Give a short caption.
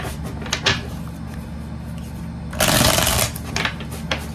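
A tarot deck being shuffled by hand.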